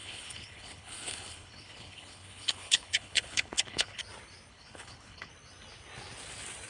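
Outdoor rural ambience with a faint, steady high insect drone, broken about two and a half seconds in by a quick run of about eight sharp clicks lasting under two seconds.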